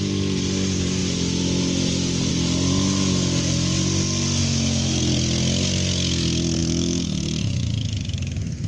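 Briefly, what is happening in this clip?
Small ATV engines of up to 250 cc revving up and easing off again and again as several quads ride one after another through mud.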